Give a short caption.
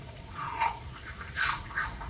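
Welsh Corgi puppy crunching and chewing pieces of raw apple in irregular bites.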